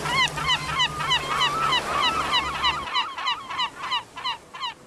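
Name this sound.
gull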